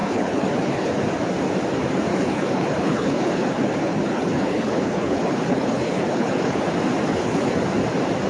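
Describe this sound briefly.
Mississippi River water rushing over the rock falls of the Chain of Rocks rapids: a steady, even white-water rush.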